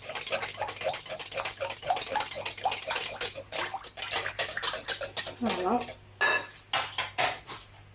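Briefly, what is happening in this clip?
Metal wire whisk beating a thin liquid mixture of milk, water, oil and egg whites in a glass bowl, the wires clicking against the glass in quick, even strokes.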